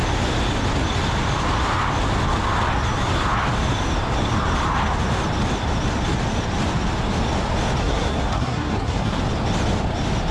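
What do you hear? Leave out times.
Car driving along a road: a steady, unbroken rumble of tyre and engine noise.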